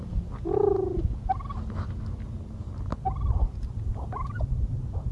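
Domestic turkey calling at close range: one drawn-out call about half a second in, then a string of short clucks, over a steady low rumble.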